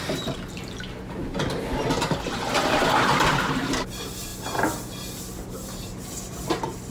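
Tap water running for a couple of seconds as a tea pan is washed by hand at the kitchen sink, followed by a few light knocks of the pan.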